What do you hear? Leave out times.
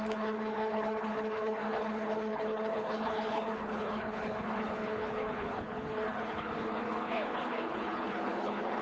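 A steady engine drone holds one pitch.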